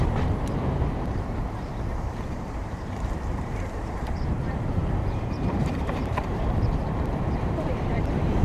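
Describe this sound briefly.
Wind buffeting the microphone of a camera on a moving bicycle: a steady, loud low rumble, with city traffic underneath and a few faint clicks.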